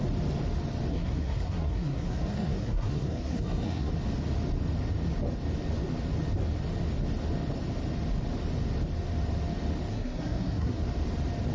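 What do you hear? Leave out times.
Hong Kong Peak Tram funicular car running downhill, heard from inside the car: a steady, loud low rumble of the wheels on the rails, with a thin steady whine above it.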